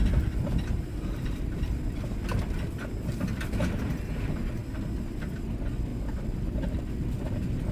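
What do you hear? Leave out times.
Cabin sound of an SUV crawling a dirt off-road trail: a steady low engine-and-tyre rumble with knocks and rattles from the body over bumps.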